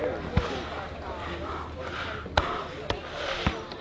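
About five sharp, separate thuds of blows landing, elbows and punches to the ribs of a fighter held on the ground, over faint voices of onlookers.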